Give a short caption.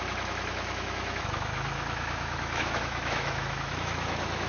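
Ford farm tractor engine running at low to moderate speed, its pitch stepping up and down several times as the tractor works its front loader and moves logs.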